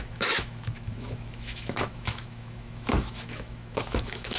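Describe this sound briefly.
Cardboard trading-card hobby box being opened and its wrapped card packs handled.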